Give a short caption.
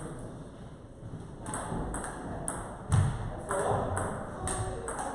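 Celluloid-style table tennis ball clicking sharply off rubber paddles and the table in quick runs of hits during rallies.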